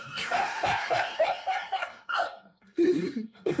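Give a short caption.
Japanese anime dialogue, a character's voice strained and calling out, mixed with bursts of stifled laughter and breathy, cough-like snorts.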